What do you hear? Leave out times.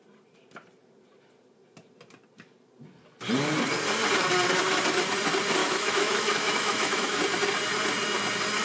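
Countertop blender with a glass jar blending a banana milkshake: a few light clicks as the lid is fitted.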